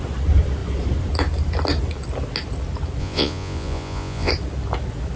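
Close-miked chewing of a frozen cream-filled bun, soft bread and whipped-cream filling, with sharp wet sticky mouth clicks every half second to a second.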